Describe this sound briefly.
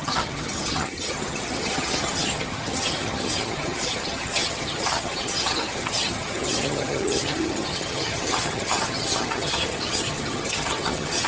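Spice paste frying in hot oil, sizzling and crackling while a spatula stirs it through the pan.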